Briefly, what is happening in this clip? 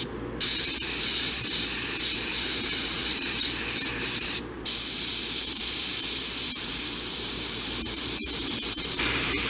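Iwata airbrush spraying paint onto a wooden lure to lay thin detail lines.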